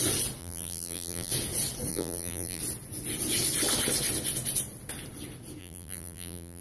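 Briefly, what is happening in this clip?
Fingertips rubbing shaving-soap lather into stubble on the face as a pre-shave, a faint wet rubbing that comes in short bouts with brief pauses between them.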